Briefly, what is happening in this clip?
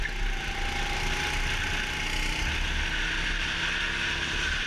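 Go-kart engine running hard, its pitch climbing as it accelerates and falling back as it slows into corners, over and over.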